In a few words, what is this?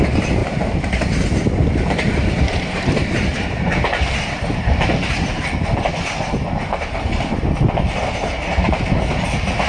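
train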